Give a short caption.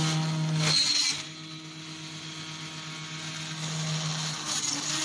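Automatic screw-installing machine working on an aluminium floor-squeegee profile.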